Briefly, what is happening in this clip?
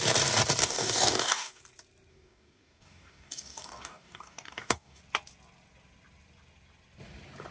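Brittle objects cracking and crunching as a car tyre rolls over and crushes them, in several separate bursts of crackling.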